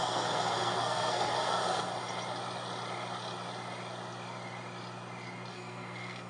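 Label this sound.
background noise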